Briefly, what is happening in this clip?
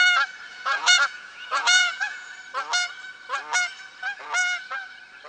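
Geese honking.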